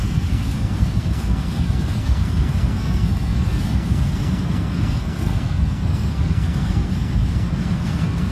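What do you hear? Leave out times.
Freight cars (covered hoppers and flatcars) rolling past: a steady low rumble of steel wheels on rail, with a couple of sharp clicks.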